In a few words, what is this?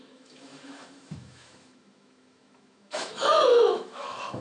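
human cry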